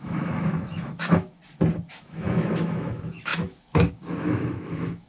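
Cordless hot glue gun knocking down onto a plywood drawer edge and scraping along it while laying glue beads: about three short drags, each under a second, with sharp knocks between them.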